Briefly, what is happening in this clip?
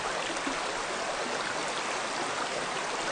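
Shallow stream running over boulders, a steady even rush of water.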